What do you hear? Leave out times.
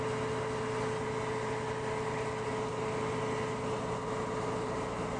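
Claas Lexion combine harvester running.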